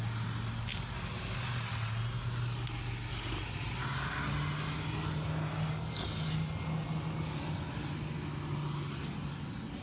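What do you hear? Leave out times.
A motor vehicle's engine running steadily as a low hum.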